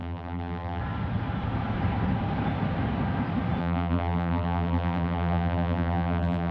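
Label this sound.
freight train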